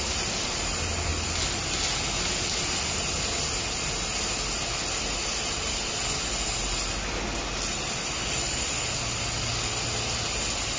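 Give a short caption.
Stick (shielded metal arc) welding arc burning continuously on a plate held upright, a steady hiss with fine crackle.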